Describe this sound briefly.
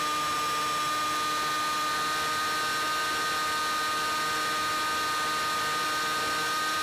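Bixler 3's electric motor and pusher propeller whining steadily in flight, over a hiss.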